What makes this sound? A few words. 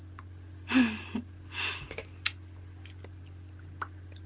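breath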